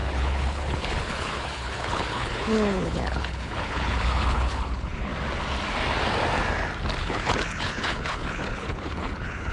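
Steady rushing noise of wind buffeting the microphone, with a low rumble strongest at the start, and the rustle of a woven plastic feed sack handled close by.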